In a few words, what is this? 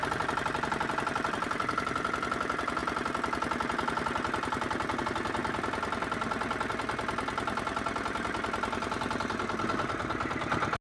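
boat engine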